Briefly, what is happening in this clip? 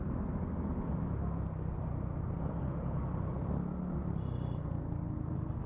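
Motorcycle engine running on the move at road speed, picked up by a camera mounted on the bike.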